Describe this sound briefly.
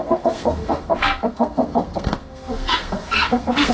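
Guinea fowl and chickens calling noisily and over and over, with hens clucking, as the flock reacts to fresh shredded-paper bedding being spread.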